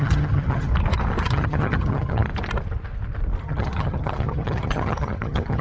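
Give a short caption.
Wind rushing over the microphone of a moving rider, with a dense scatter of small rattles and knocks from the bike running over rough trail.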